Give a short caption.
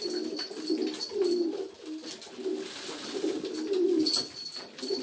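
Domestic pigeons cooing continuously, many overlapping voices, in an enclosed loft.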